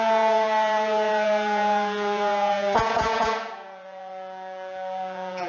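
Fire truck siren winding down: one steady wail sliding slowly lower in pitch. A few clicks come about two and a half seconds in, after which it goes quieter and keeps falling until it dies away near the end.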